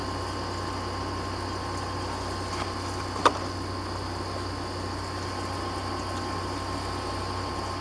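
Steady low hum and hiss of a small motorized display turntable turning. About three seconds in there is one sharp click of a plastic blister pack being handled.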